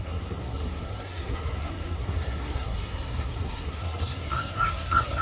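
Outdoor countryside ambience: a steady low rumble with small birds chirping now and then, and a quick run of repeated chirps near the end.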